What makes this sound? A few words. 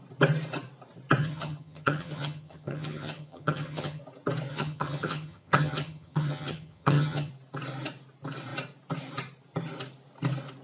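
knife sharpening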